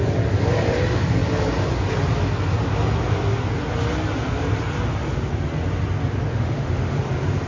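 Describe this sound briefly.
A pack of dirt late model race cars' V8 engines running hard around a dirt oval. The sound is loud and steady, with engine pitches wavering up and down as the cars come past.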